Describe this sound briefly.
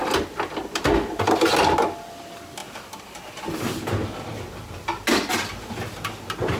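Plastic parts of a Nespresso Lattissima coffee machine being handled: the drip tray sliding out, and the clear water tank lifted off and set down on the counter, in a string of separate clicks, knocks and rattles.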